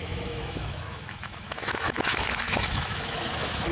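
Car idling with a low, steady rumble. About two seconds in, under a second of sharp crackling and snapping: a drink can being crushed flat under the tyre.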